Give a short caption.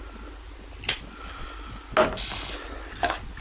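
Knife blade carving a piece of fatwood.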